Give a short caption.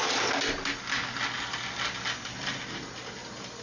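Marble-driven Rube Goldberg machine running.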